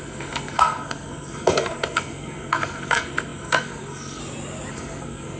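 Plastic food containers and lids being handled and set down on a kitchen counter: a run of light clicks and knocks, the sharpest about a half and one and a half seconds in, over a low steady hum.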